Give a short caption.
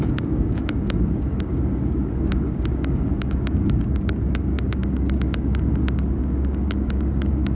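A car driving at highway speed: steady low rumble of tyre and engine noise, with faint rapid clicks throughout.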